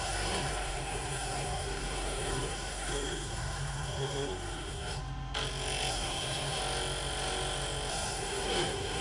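Wen 3421 benchtop wood lathe running, its motor humming steadily while a hand chisel cuts into a spinning, still-square wood blank, roughing it toward round. The sound breaks off briefly just past halfway, then carries on the same.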